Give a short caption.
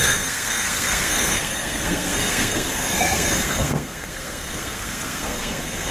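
Steam locomotive No. 8478 hissing loudly with steam.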